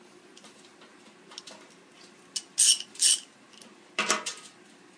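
Steel pipe fittings (a coupling, a spacer coupling and nut) clinking together and against a stainless steel keg as they are stacked in place: a few sharp metallic clanks a little past the middle, over a low steady hum.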